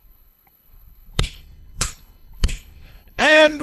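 Three sharp cracks, a little over half a second apart, each with a short ringing tail. A voice then starts speaking near the end, drawing out its first word.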